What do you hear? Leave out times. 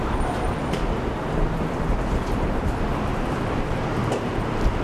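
Steady rumbling noise of a subway train running on an elevated steel track structure, with a few faint clicks.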